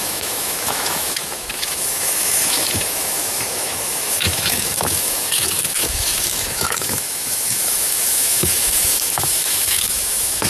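Hot coals and rocks in a pit oven hissing steadily as wet, leaf-wrapped food steams on them, with scattered sharp crackles and knocks as a stick prods the stones.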